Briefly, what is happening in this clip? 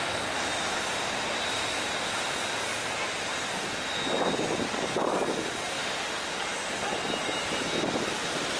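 Union Pacific 4014 "Big Boy", a 4-8-8-4 articulated steam locomotive, rolling slowly by with a steady hiss and rumble of steam and running gear.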